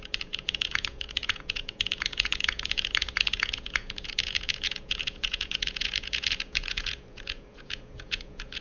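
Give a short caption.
Fast, continuous typing on a Keycult No. 2/65 custom mechanical keyboard: Auralite linear switches lubed with 205g0, an aluminium plate and GMK doubleshot keycaps, with a few brief pauses in the key strokes.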